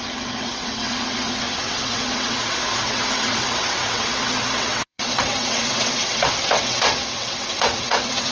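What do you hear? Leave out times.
Ground bison sizzling in a nonstick frying pan on high heat.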